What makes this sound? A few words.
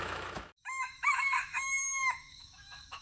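rooster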